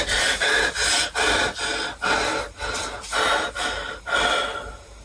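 A man's quick, shallow breaths, about two a second, acted as panic by a character convinced something is wrong with his heart; the breathing fades out near the end.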